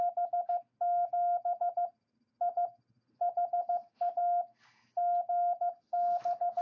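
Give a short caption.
MFJ-414 Classroom Morse Tutor sending random letters and numbers in Morse code at 15 words per minute: a single steady beep tone keyed on and off in dots and dashes, with short gaps between characters.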